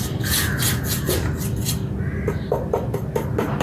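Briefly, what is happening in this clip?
Fingers scraping sticky ground plantain dough out of a stainless-steel mixer-grinder jar.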